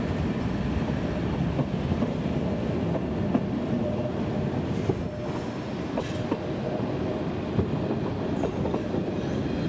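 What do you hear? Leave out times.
Berner Oberland Bahn narrow-gauge electric train rolling slowly past on curved track, its wheels clicking over the rail joints.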